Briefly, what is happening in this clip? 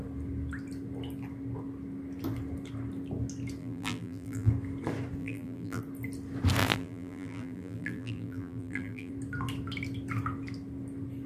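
Wet raw-clay slurry squelched and stirred by hand in a plastic tub of water, with drips and small splashes as the clay dissolves.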